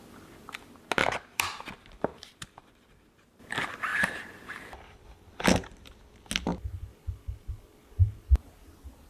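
Plastic packaging of a set of ZIG Clean Color Dot markers crinkling as it is opened, and the plastic-barrelled markers clicking against each other as they are taken out. Near the end come a few soft thumps as the markers are set down.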